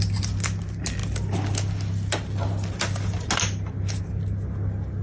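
Irregular light clicks and crackles of gloved fingers handling a self-adhesive padel racket edge protector, peeling its backing and pressing the tape onto the racket's frame, over a low steady hum. One louder click comes about two thirds of the way through.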